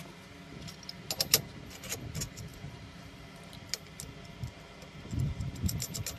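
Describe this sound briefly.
Steel parts of a homemade armature-lathe fixture clinking and rattling as they are handled in a bench vise.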